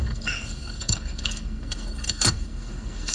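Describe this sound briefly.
Steady low hum of a pickup truck idling, heard inside the cab, with scattered clicks, rustles and jingling of things being handled.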